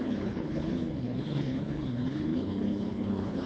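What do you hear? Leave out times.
Engine of a tractor-pulling competitor running flat out under load, its revs wavering up and down.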